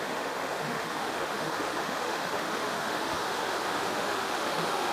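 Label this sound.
river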